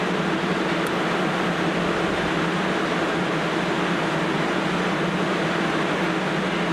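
Steady rumble and hum of an R160 subway train running away down the tunnel, heard from the station platform with a low, even drone.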